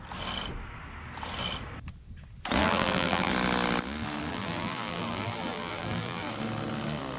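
Homelite Super 2 two-stroke chainsaw, with two short revs early on, then running loud from about two and a half seconds in. Its engine pitch wavers up and down as it cuts into a tree branch.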